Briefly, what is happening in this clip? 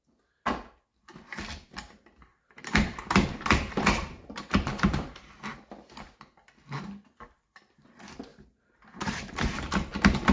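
Lever-action French fry cutter pressing raw peeled Yukon Gold potatoes through its blade grid, one potato at a time.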